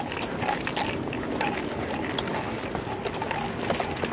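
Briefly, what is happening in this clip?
Footsteps on dry grass scattered with fallen leaves, a run of short scuffing steps.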